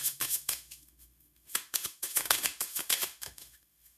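Tarot deck being shuffled by hand: rapid runs of crisp card clicks and flicks, easing off briefly about a second in, then picking up again and stopping near the end.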